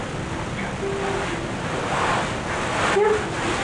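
Low room tone with faint rustling from a silk dress as the wearer turns around, then a short spoken "yeah" near the end.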